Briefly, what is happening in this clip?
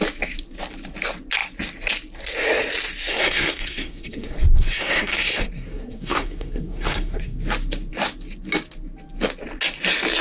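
Close-miked chewing of crispy Korean fried chicken: irregular crunches of the fried skin, wet chewing and the meat tearing apart.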